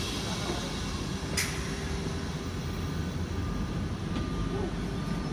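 SNCF Z 20900 double-deck electric suburban train running with a steady rumble and hiss, a sharp click about one and a half seconds in, and a faint steady whine from about three and a half seconds in.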